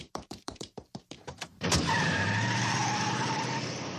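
Quick running footsteps, about seven a second, then a sharp knock. A car then speeds away with its tyres squealing and fades out.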